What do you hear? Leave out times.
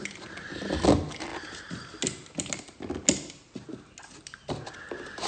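Spline roller pressing spline and extra-strength screen mesh into the groove of a window-screen frame: irregular scraping, crinkling and clicks, with a few short squeaks.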